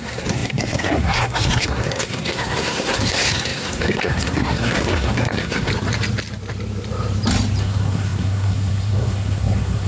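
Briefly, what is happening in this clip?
Footsteps and rustling over dry leaves and dirt.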